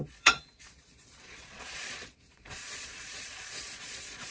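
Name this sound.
paper towel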